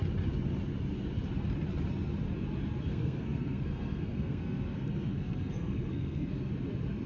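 Bombardier R142 subway car running on the line, heard from inside the car: a steady low rumble with a faint high whine above it.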